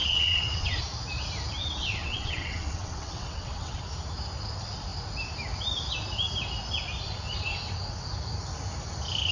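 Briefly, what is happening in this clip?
Insects chirring steadily.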